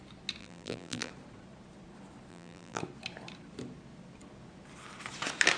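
Plastic Lego pieces clicking and tapping as they are pressed onto a small Lego car, a few separate clicks, then a brief rustle of handling with louder clicks near the end.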